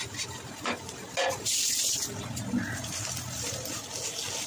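Boiled noodles tipped from an aluminium colander into a frying pan, the colander knocking twice sharply on the pan about a second in, followed by a short hiss. Then softer rustling as the noodles are stirred with chopsticks.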